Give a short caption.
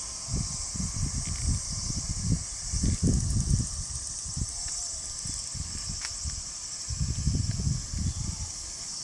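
Wind buffeting the microphone in irregular gusts, over a steady high-pitched insect hiss.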